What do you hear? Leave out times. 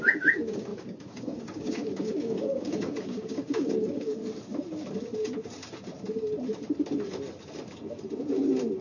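Racing pigeons cooing continuously in a loft, many low calls overlapping.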